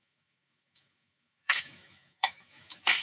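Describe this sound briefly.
Park Tool bicycle repair stand being folded up: a string of sharp clacks and knocks as its tubular legs swing shut and strike each other, in uneven clusters of one to three.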